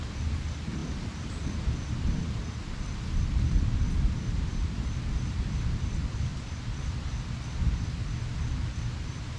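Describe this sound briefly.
Steady rain, an even hiss.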